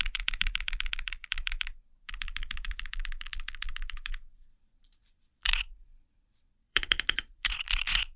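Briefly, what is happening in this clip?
Fast typing on a polycarbonate KBDFans D65 mechanical keyboard with modified Creampacas switches (JWK bottom housings), a polycarbonate plate and NK BOW keycaps.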